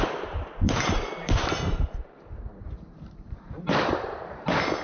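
.22 rimfire rifle fired in quick succession at steel plates, each shot followed by the ring of the struck plate. About seven shots: three close together, a pause of about two seconds, then four more.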